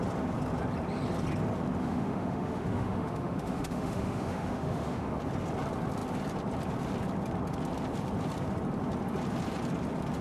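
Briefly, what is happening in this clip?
Steady in-car rumble of a vehicle on the road, with wind noise.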